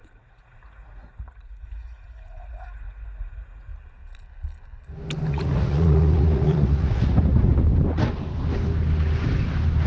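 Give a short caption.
Muffled underwater sound through a submerged action camera, with scattered small knocks and clicks.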